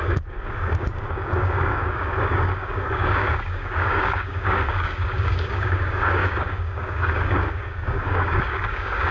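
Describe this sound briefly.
Seawater rushing and splashing over and around the nose of a longboard as it moves through broken surf, heard from a camera fixed to the board's nose, over a constant heavy low rumble of water and wind buffeting the camera.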